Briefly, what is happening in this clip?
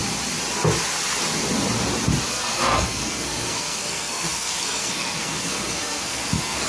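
Carpet-cleaning vacuum extraction equipment running.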